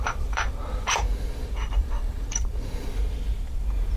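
Small clicks and taps of parts being handled and fitted onto the top of a Turin SD40 coffee grinder as its hopper is put on: several sharp clicks in the first second or so, then a few fainter ones.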